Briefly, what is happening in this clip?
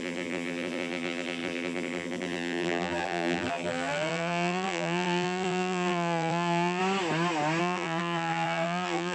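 Stihl two-stroke chainsaw cutting a large log under load, its engine note dipping briefly again and again as the chain bites.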